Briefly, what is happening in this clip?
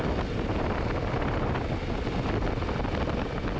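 KTM 1290 Super Adventure R's V-twin engine running at low road speed while riding, mixed with wind rushing over the microphone.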